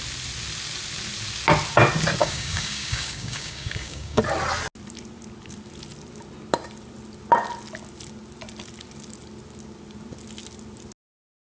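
Noodles and greens stir-frying in a pan with a light sizzle, a wooden spatula knocking and scraping against the pan a few times. Then two clinks as the food is tipped from the pan into a ceramic bowl, the second with a short ring.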